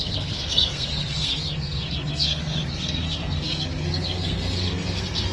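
A flock of house sparrows chirping busily and continuously, many overlapping calls at once, with a few louder chirps standing out about half a second in and again a little later. A low steady hum runs underneath.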